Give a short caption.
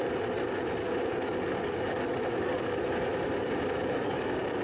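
Homemade furnace running after lighting, its salvaged washer-dryer blower forcing air into the fire with a steady, loud whir and roar.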